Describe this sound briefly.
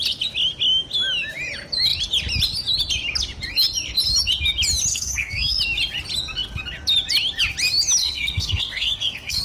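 Female Oriental magpie-robin singing without a break: a rapid, varied stream of whistles, slurs and chirps.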